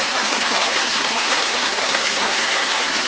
Soundscapes > Nature
Babbling brook
The sound of a stream in northern Sweden flowing quite heavily.
babbling, brook, creek, flow, flowing, nature, relaxing, river, stream, water